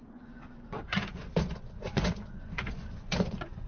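Aluminum-framed chairs knocking and clattering as they are loaded into a minivan's cargo area onto its metal plate floor: a run of about six sharp knocks between about one and three and a half seconds in.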